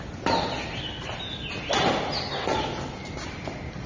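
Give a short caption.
Badminton rally.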